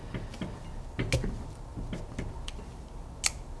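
Small scattered metallic clicks and ticks of an Allen key turning the set screws out of the back cap of a Dye DAM paintball gun's regulator.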